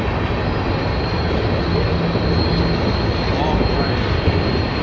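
Freight train tank cars rolling past, a steady rumble of steel wheels on rail.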